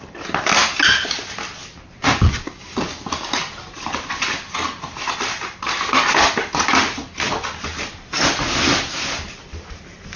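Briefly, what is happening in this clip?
Cardboard trading-card hobby box being opened and its foil-wrapped card packs handled and pulled out. The wrappers and cardboard give irregular crinkling and rustling with scattered sharp crackles.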